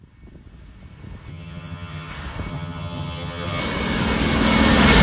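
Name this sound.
aircraft engine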